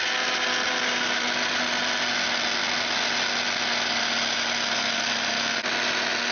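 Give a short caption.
Electric kitchen mixer grinder (mixie) running at full speed, grinding mint leaves, mango ginger, chillies and a little water into chutney.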